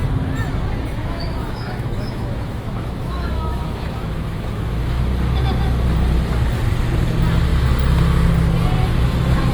Guofu 6th St., Hualien City - Walking in the traditional market
Walking in the traditional market, traffic sound
Binaural recordings
14 December, 17:21